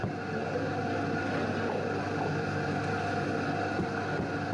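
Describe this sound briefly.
Steady mechanical hum made of several fixed tones.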